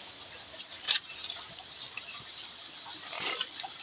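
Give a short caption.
Steady high-pitched insect chorus in tropical forest, starting just after the cut, with four sharp clicks or taps over it.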